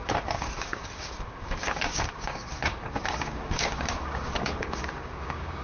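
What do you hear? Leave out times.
Sheets of paper being handled and rustled.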